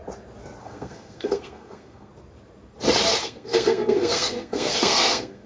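Plastic party cups slid and scraped across a tabletop as they are shuffled, a run of several rasping strokes starting about two and a half seconds in, after a few faint taps.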